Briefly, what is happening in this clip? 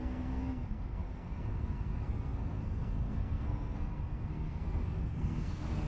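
Motorcycle engine accelerating.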